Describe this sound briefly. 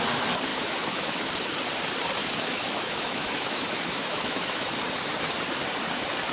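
Rushing water of a canyon creek and waterfall, a steady noise.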